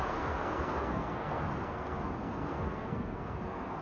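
Heavy storm rain and wind beating on a yurt's roof and dome skylight, heard from inside as a loud, steady rush.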